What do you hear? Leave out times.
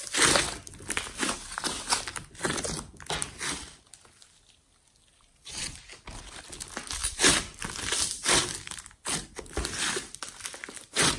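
Hands squeezing, poking and stretching a large lump of foamy slime, making irregular squishes and crackles.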